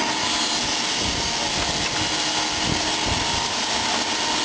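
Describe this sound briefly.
Stone and marble cutting machine running steadily, a continuous mechanical noise with a steady hum, broken by scattered short knocks as the stone slabs are handled on it.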